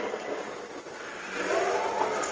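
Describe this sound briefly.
Jungheinrich EKS 110 electric order picker whining as its operator platform lowers down the mast.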